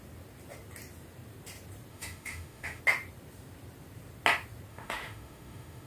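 Crisp pani puri shells cracking as they are poked open with a spoon and fingers: a run of short, sharp cracks and taps, the loudest about two and a half and four seconds in.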